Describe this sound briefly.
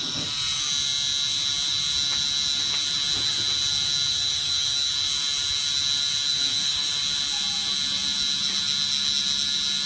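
Cosmetic tattoo pen (permanent makeup machine) running with a steady high-pitched whine.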